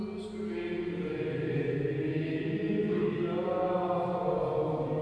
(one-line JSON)
{"title": "clervaux, abbey st. maurice, vesper", "date": "2011-08-02 19:18:00", "description": "Opening the chapelle door, the amplified sound of the priest choir celebrating the evening vesper (here to be heard in a short excerpt). In the background occasionally the openingan closing of the door.\nClervaux, Abtei St. Mauritius, Vesper\nÖffnen der Kapellentür, das verstärkte Geräusch vom Chor der Patren, die die Abendvesper feiern (hier in einem kurzen Ausschnitt). Im Hintergrund gelegentlich das Öffnen und Schließen der Tür.\nClervaux, abbaye Saint-Maurice, vêpres\nOuverture de la porte de la chapelle, bruit puissant de la chorale des pères qui célèbrent les vêpres (court enregistrement). Dans le fond, on entend par intermittence l’ouverture et la fermeture de la porte.\nProject - Klangraum Our - topographic field recordings, sound objects and social ambiences", "latitude": "50.06", "longitude": "6.02", "altitude": "450", "timezone": "Europe/Luxembourg"}